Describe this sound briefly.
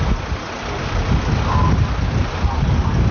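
A vehicle engine running steadily amid dense low outdoor noise, with a few brief faint voices.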